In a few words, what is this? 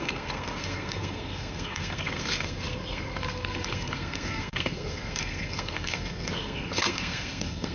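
pouring water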